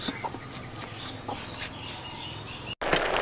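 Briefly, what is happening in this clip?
Handfuls of soaked yellow split beans scraped from a plastic bowl and tumbling into a metal cooking pot, a dense patter of small clicks. After a cut, water is poured over the beans in the pot, with a few sharp knocks later on.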